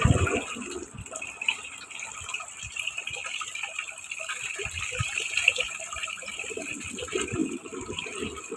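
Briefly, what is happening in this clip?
Water poured from a plastic jerrycan, splashing and trickling into a concrete water pit.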